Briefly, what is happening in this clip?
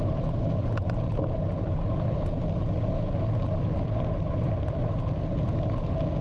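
Steady loud rumble of a bicycle ride: wind on the microphone and tyres rolling, with a few faint clicks here and there.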